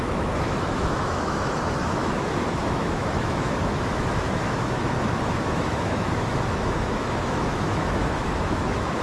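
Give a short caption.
A loud, steady rushing noise that runs without a break, like wind buffeting the microphone or fast water.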